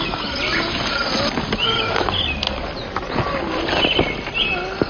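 Woodland ambience of birds chirping and insects, with a few sharp clicks and knocks, the loudest about two and a half and three and a half seconds in, as a scale RC crawler works over rocks.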